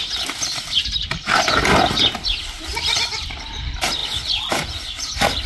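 A shovel scraping and knocking in a steel wheelbarrow as mortar is mixed, the knocks repeating every second or so and more often in the second half, with livestock bleating.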